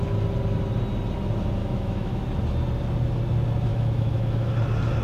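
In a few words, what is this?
bus engine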